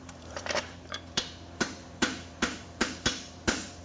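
Hand hammer striking a hot steel horseshoe on an anvil: a steady run of sharp blows, about two and a half a second, starting about one and a half seconds in. The shoe is being flattened after the forge scale has been brushed off.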